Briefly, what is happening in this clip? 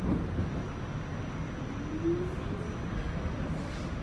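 R46 subway car running on the rails, heard from inside the car: a steady low rumble.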